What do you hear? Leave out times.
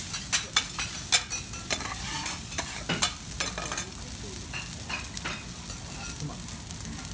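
Garlic rice frying on a hot steel teppanyaki griddle, sizzling steadily, with rapid clacks and scrapes of metal spatulas chopping and turning the rice against the plate.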